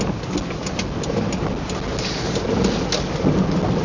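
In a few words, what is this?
car interior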